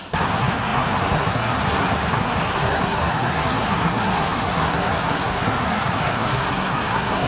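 Steady, even rushing outdoor ambience that starts abruptly just after the beginning and holds at one level, with no distinct events in it.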